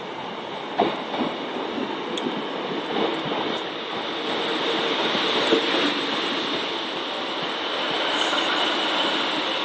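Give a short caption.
Railway station sound with a train arriving and running at the platform.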